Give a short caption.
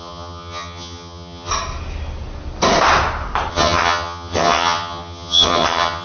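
Badminton racket hitting a shuttlecock in a solo rally against a wall, with the shuttle's knocks on the wall in between.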